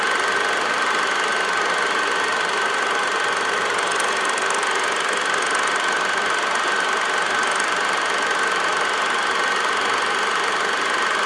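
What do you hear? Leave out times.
8mm film projector running: a steady mechanical whir and clatter with a constant high whine.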